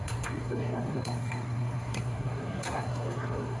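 A ladle tapping and scraping against a bowl and the rim of a soup pot as vegetables are scooped into the broth: about half a dozen sharp, separate clicks over a steady low hum.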